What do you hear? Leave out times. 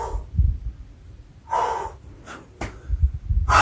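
A boulderer's sharp, forceful exhalations from the effort of hard climbing.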